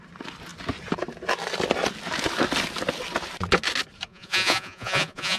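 Paper-and-foil lid of a Nissin cup noodle peeled back and plastic seasoning sachets crinkling as they are pulled out of the cup, an irregular run of rustles and small crackles.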